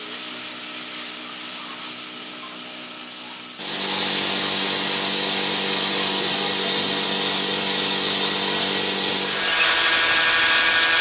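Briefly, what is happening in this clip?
Air spray gun hissing steadily as paint is sprayed, over a steady machine hum.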